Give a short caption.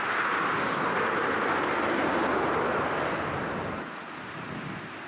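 Motorway traffic passing.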